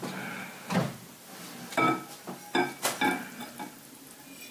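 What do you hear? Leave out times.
A metal spoon clinking and scraping against a stainless-steel saucepan as the wet batter ingredients are scraped out into a glass mixing bowl: several sharp metallic taps.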